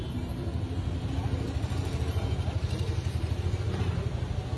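A motor vehicle engine running close by, a low rumble with a rapid, even pulse, over general street traffic noise.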